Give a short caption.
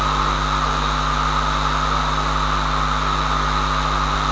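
Steady low electrical hum with a faint even hiss, unchanging, with no other events.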